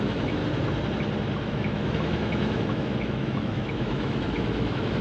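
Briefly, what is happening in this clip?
Steady engine and road drone heard from inside a moving vehicle's cabin on a freeway.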